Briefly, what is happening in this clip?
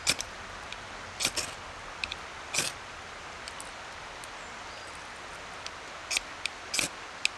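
Ferrocerium rod scraped with a striker over a Trangia spirit burner to light the alcohol: about eighteen short, sharp scrapes at irregular intervals, some in quick pairs.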